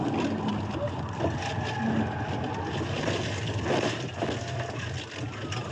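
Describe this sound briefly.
Police cruiser siren wailing in repeated rising-and-falling sweeps over heavy road and wind noise at high speed.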